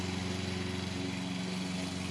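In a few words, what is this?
lawn mower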